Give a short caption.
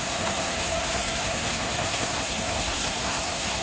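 Single-cylinder diesel engine running steadily with a fast low chugging, driving a sawmill band saw as it cuts palm trunk into slabs.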